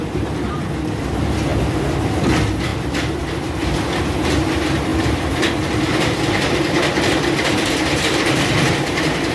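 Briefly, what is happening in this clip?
Small mine-train ride cars rolling along their track, a loud steady rumble and rattle with a few sharp clacks from the wheels and couplings.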